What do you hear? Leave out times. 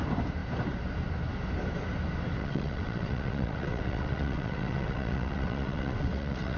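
Inside a limited express train: wheels on rails and steady running noise.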